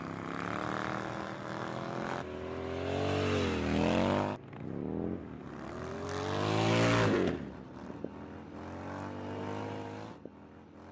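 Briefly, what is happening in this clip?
Motorcycle engine revving hard in four rising-and-falling passes as the bike is wheelied on ice.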